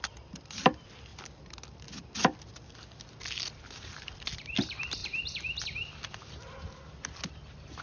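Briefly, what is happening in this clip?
A knife chopping into fresh bamboo shoots on a wooden log.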